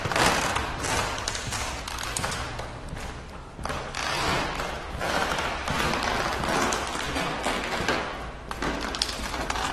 international conference - PS
(1oo years)